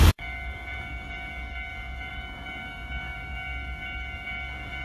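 A Japanese railway level crossing's warning bell ringing steadily as a train comes, over a low rumble. A louder sound cuts off suddenly just after the start.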